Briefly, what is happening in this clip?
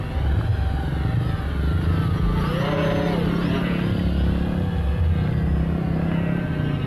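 Homemade RC model aeroplane's motor and propeller whining as it flies, the pitch rising and falling as the plane turns and passes, over a low rumble.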